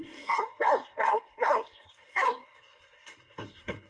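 A dog giving about five short, high yips in quick succession, each falling in pitch, in the first two and a half seconds.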